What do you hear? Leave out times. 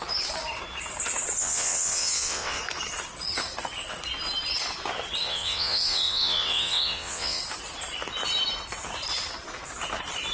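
Forest ambience of many birds chirping and calling, short high wavering calls overlapping one another.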